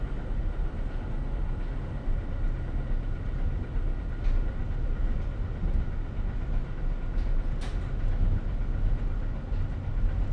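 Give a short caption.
Y-train diesel railcar running along the line, heard from the driver's cab as a steady rumble with track noise.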